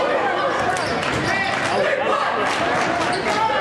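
A basketball bouncing on a hardwood gym floor during live play, a series of short thumps over the shouts and chatter of players and crowd, echoing in a large gymnasium.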